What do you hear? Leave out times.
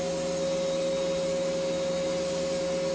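Sandblast cabinet running: the steady hiss of the blast gun's air and abrasive grit stripping orange paint off a metal model car body, over a steady motor hum.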